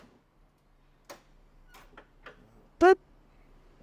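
A drop-down fridge slide being lifted back up and pushed into the truck bed, giving a few faint clicks and knocks over the first couple of seconds. About three seconds in, a man says a short "boop" as it goes home.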